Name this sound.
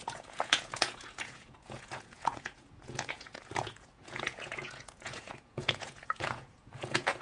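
slime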